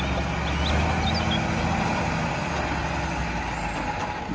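Diesel engine of an XCMG QY50K truck crane running steadily, a low, even drone.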